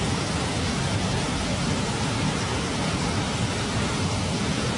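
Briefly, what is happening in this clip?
Rushing whitewater of a mountain creek and waterfall.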